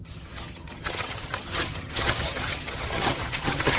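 Rustling and crinkling of clothes being folded and handled close to the microphone. It is soft at first and picks up after about a second and a half, becoming a dense run of small crackles.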